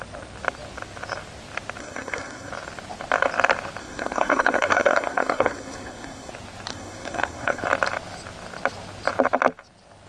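Handling noise from a GoPro mounted on a walking stick as the stick is moved and turned: irregular clicks, knocks and scuffs, heaviest in the middle, with a few sharp clicks later and a brief cut-out near the end.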